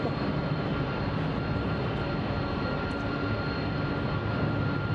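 Airbus A321 jet engines at takeoff thrust during the takeoff roll: a steady rumble with a thin, steady whine above it.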